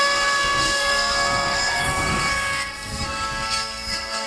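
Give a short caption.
Whine of a radio-controlled model plane's electric motor and propeller flying overhead.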